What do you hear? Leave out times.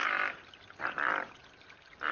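Loud, harsh bird calls over a faint hiss.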